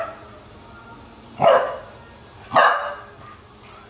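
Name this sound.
dog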